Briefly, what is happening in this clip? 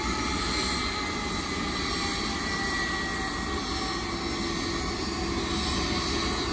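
Boeing 747-400 Dreamlifter's jet engines running at idle on the ground, a steady whine of several high tones over a rushing hum.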